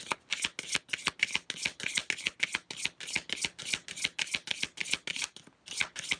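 A deck of tarot cards shuffled by hand: quick, even riffling strokes, about five a second, with a short break near the end.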